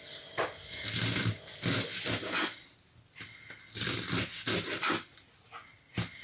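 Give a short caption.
Large kitchen knife chopping a pile of amaranth leaves and stems on a plastic cutting board, in runs of quick strokes with short pauses between them.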